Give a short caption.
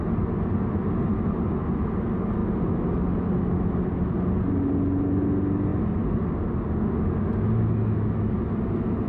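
Subaru BRZ's 2.0-litre flat-four running at a steady note while driving, with tyre and road noise, heard from inside the cabin.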